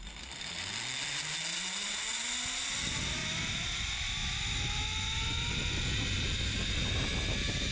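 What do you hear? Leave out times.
Zip-line trolley pulleys running along the steel cable.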